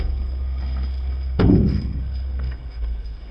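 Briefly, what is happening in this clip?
Knocks of a climber's hands, shoes and body-worn camera against a building's metal and glass facade fins.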